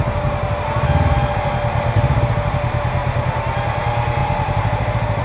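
Honda CB500X parallel-twin engine running as the motorcycle rides along, getting briefly louder about a second in.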